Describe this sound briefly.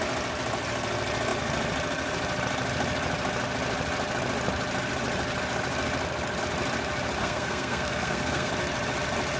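Multi-needle machine embroidery machine running steadily, its needles stitching at a fast even rhythm while it sews a satin-stitch border motif.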